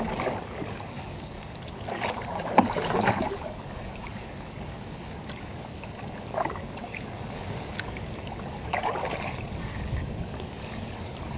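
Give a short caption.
Canoe paddles dipping and pulling through river water in irregular swishes and splashes, over a steady background hiss.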